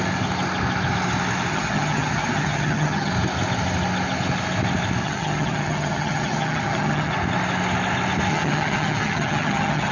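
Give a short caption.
Engine of a six-wheeled all-terrain vehicle running at a steady pitch while the vehicle is pulled slowly out of deep mud on a cable.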